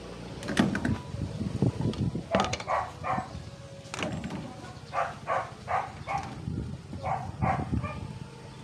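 Red PVC electrical conduit being cut and handled: sharp clicks and knocks with some dull thumps. Behind them, an animal gives short calls in quick runs of three to five, a third of a second apart.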